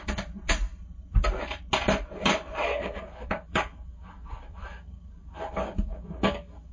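Irregular knocks, clicks and short rustles, loudest about one and a half seconds in, over a low steady hum.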